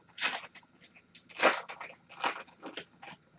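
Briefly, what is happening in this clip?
A hockey card pack's wrapper being torn open and crinkled by hand: a string of crackling rustles.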